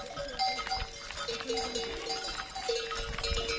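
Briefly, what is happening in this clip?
Bells on a moving flock of sheep and goats clanking over and over, several bells of different pitches ringing at once.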